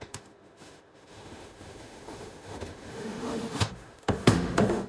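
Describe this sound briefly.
Rigid foil-faced foam insulation panels being handled and fitted by hand: irregular rubbing and scraping of board against board and wall, with several sharper knocks as the panels are set down.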